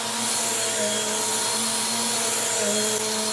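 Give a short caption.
Upright bagless vacuum cleaner running steadily, its motor pitch wavering a little as it is pushed back and forth over carpet.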